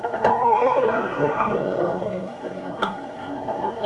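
A house cat meowing once, a call of about a second that rises and falls in pitch. A few sharp clicks come near the start and again about three seconds in.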